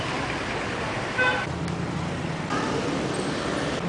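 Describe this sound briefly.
Street traffic noise, a steady rumble of passing cars and motorbikes.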